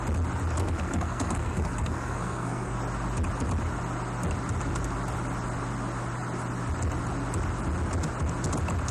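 Keyboard keys clicking irregularly as text is typed, under a loud, steady noise with a low hum.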